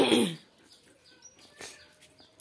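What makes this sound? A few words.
dog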